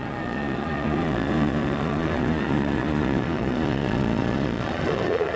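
Small single-cylinder Briggs & Stratton engine of a Baja SAE off-road car running under throttle as the car drives up a braking lane. About four and a half seconds in, the engine note falls away and a short wavering squeal follows as the car brakes hard.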